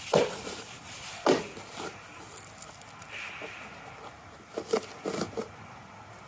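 Southern ground hornbills striking a cardboard box with their bills: two loud knocks about a second apart, then a cluster of lighter taps about four and a half seconds in.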